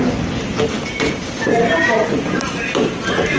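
Kitchen knife working a boca colorada (red snapper) on a metal table as it is scaled and cut, giving a few sharp clicks and knocks of the blade against the fish and the table, under background chatter.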